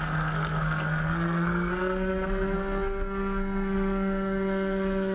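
Model Cessna 182 seaplane's electric motor and propeller at takeoff power: a steady whine over hissing water spray from the floats. The spray fades as the plane lifts off, and the whine rises in pitch between one and two seconds in, then holds steady.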